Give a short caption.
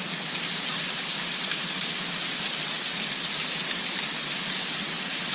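A thin trickle of water falling down an earth bank and splattering onto stones: a steady patter with a few sharper drip ticks.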